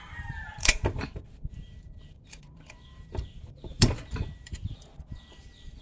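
Metal clinks and knocks from hand work on a car air-conditioning compressor's magnetic clutch, as the clutch plate is handled at the pulley; two sharp knocks stand out, about half a second in and about three and a half seconds in, with lighter clicks between.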